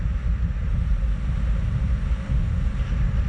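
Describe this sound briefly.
Nissan Patrol GR driving steadily at road speed: a constant rush of wind over an externally mounted camera, over a low drone of engine and tyres.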